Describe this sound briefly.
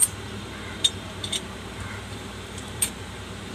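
About half a dozen light, sharp clicks and ticks, scattered irregularly, from a small circuit board and tools being handled, over a faint steady low hum.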